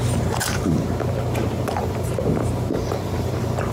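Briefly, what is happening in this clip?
Mouth sounds of a person eating frozen ice pops: scattered wet smacks, sucks and clicks.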